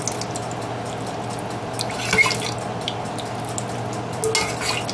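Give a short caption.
Soup being ladled into a bowl of noodles: scattered drips and splashes of broth and light taps of the ladle against the bowl and pot, over a steady low hum.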